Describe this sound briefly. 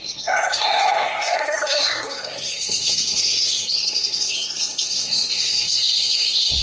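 A flock of caged lovebirds, masked-lovebird colour mutations, chattering with constant high chirps.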